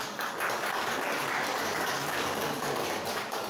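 Audience applauding, strongest in the first half and tapering off near the end.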